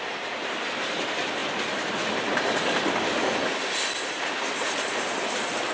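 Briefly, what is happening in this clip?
Freight cars of a mixed freight train rolling steadily past: continuous wheel-on-rail noise from hoppers, an autorack and tank cars.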